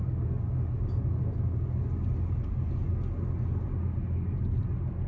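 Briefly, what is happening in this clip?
Car driving at highway speed, heard from inside the cabin: a steady low rumble of road and engine noise.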